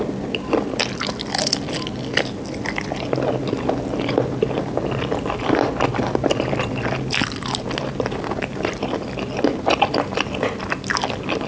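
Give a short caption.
Close-miked eating: a person biting and chewing spicy chicken feet, with irregular crunches at uneven intervals.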